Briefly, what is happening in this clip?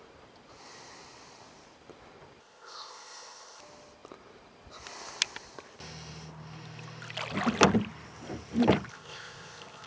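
Rowboat on calm water.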